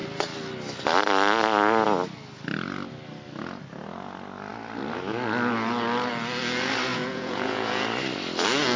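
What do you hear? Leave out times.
Honda CR500AF dirt bike's 500 cc two-stroke single-cylinder engine being ridden hard, its revs rising and falling again and again with the throttle.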